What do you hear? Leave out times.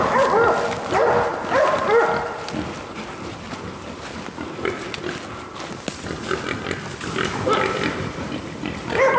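Bay dogs barking and baying at cornered wild hogs, with hogs squealing among them.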